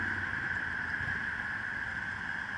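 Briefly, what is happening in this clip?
Motorcycle engine running under way, with a steady high-pitched whine throughout.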